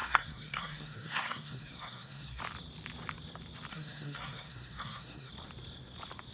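Crickets or other night insects giving one steady, unbroken high-pitched trill, with footsteps on a paved path scattered with dry leaves.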